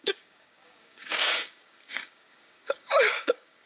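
A person crying: short sobbing catches of breath, a long breathy gasp, then a louder sob that falls in pitch near the end.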